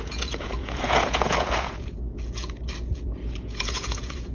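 Small dried scented wood pieces poured into a vase, clattering and rattling in two spills, the fuller one about a second in.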